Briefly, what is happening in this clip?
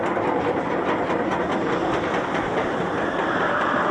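Chain lift of a Bolliger & Mabillard steel roller coaster hauling the train up the lift hill: a steady clatter with rapid, regular clicking.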